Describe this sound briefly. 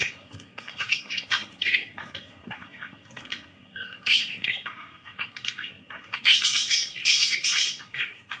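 Budgerigars chattering and warbling: a continuous busy run of chirps, twitters and short squawks.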